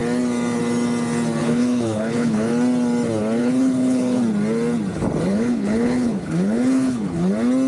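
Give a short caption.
Naturally aspirated two-stroke twin engine of a Polaris RMK Khaos mountain snowmobile running hard.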